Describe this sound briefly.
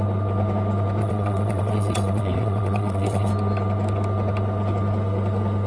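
Silca AY100 key cutting machine's electric motor running with a low, steady hum.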